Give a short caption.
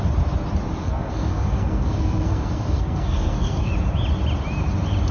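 Small birds chirping in a run of short notes over a steady low outdoor rumble.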